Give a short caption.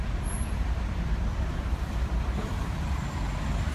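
Road traffic with double-decker buses running and passing close by: a steady low engine rumble.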